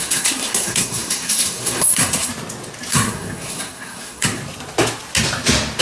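Metal hand scaler scraping and chipping heavy tartar off a dog's teeth by hand force, not ultrasonically: irregular sharp scrapes and clicks, coming more often in the second half.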